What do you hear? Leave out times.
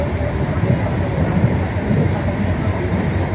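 Steady running noise of a moving passenger train, a low rumble of wheels on rails heard from inside the carriage.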